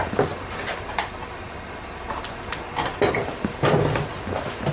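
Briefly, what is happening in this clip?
Irregular clicks, clinks and rustles of a diamond painting kit being handled: plastic packaging and small bags of resin drills.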